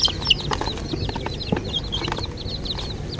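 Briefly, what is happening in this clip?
Young chicks peeping now and then as they feed, with short high chirps and scattered sharp taps over a low steady hum.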